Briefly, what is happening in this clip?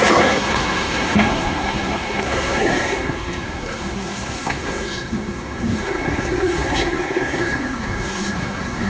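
Hyundai 18BT-9 electric forklift working, its electric motors whining up and down in pitch as it drives and lifts.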